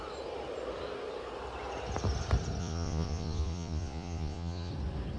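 Outdoor bushland ambience: a steady low rumble, a couple of soft knocks about two seconds in, and faint high-pitched calls in the background.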